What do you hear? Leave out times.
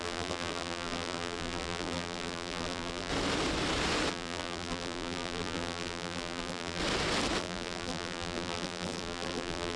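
Motorcycle engine running at road speed, its note drifting up and down with the throttle, under heavy wind rush on the camera microphone. Loud and continuous throughout.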